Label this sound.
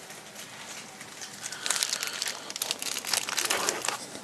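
plastic bag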